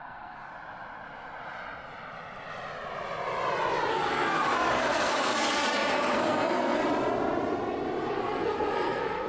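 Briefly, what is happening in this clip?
Turbine engine of a giant-scale radio-controlled F-100 Super Sabre model jet flying past.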